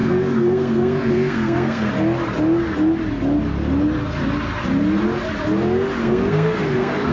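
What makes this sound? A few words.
car burnout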